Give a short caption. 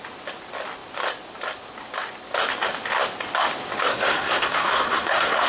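3x3 Rubik's cube being turned fast during a speedsolve.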